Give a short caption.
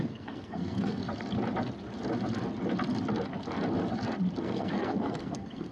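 Wet gill net being hauled hand over hand into a small boat: water dripping and splashing off the mesh, with many small irregular taps and rustles as the net and caught fish come over the gunwale.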